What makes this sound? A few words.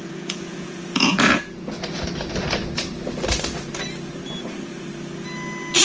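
RC car motor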